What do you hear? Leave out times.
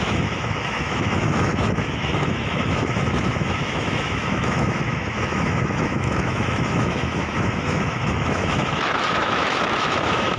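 A moving MEMU electric passenger train running along the track, heard at its open door: a steady, loud rumble of wheels on rail mixed with rushing air.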